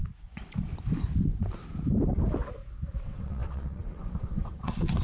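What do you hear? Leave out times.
Wind buffeting a small camera microphone: rumbling noise with irregular gusts.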